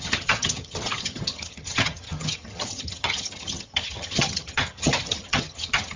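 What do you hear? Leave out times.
A cat's paws batting and scrambling on a bathtub floor: rapid, irregular taps and light splashy clicks.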